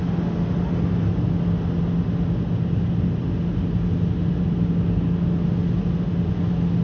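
Car ferry's engines running with a steady low drone and hum as the ferry comes in to the quay, heard from inside a vehicle on the car deck.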